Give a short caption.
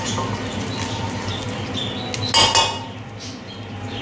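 Metal spoon stirring cumin seeds in oil in a non-stick pot, scraping and clinking against the pot.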